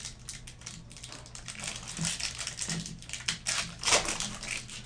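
Foil wrapper of a Panini Mosaic basketball card pack being pulled open and crinkled by hand: a run of irregular crackling rustles, busiest in the second half.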